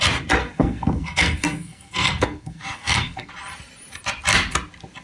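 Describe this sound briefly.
Small hand carving chisel cutting and scraping into a wooden relief panel: a quick, irregular series of short cutting strokes.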